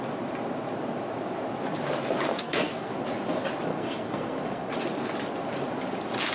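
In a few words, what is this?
room noise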